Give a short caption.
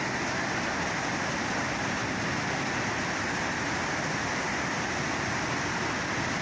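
The Great Falls of the Passaic River: a large waterfall in full flow, its falling water making a steady, even rush.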